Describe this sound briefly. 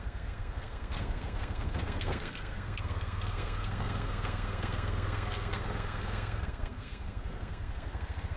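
Tuk-tuk engine running with a steady low drone.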